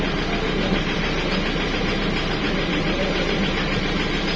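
Toyota 1GD 2.8-litre four-cylinder diesel engine idling steadily.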